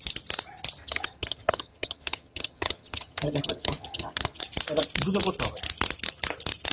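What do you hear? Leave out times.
Large-animal castration bander being worked by hand to tighten the band around a young bull's scrotum.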